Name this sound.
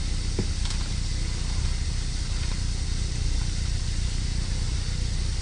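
hiss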